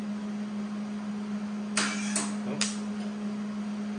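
MIG welder humming steadily, with three short, sharp crackles close together about two seconds in.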